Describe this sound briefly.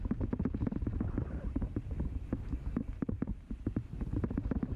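Mountain bike riding over a dirt singletrack trail: a steady low rumble of tyres and wind on the microphone, with constant rattling knocks from the bike over the bumps.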